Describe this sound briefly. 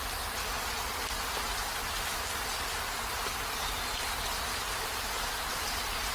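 Steady rain falling on a campervan's roof and windows, with a low rumble underneath.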